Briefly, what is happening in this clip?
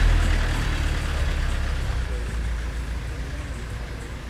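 A motor vehicle's engine passing close by in the street.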